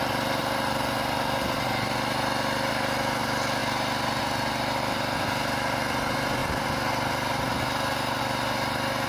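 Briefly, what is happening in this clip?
Pasquali two-wheel tractor's small engine running steadily under load, driving its rotary plough through the soil.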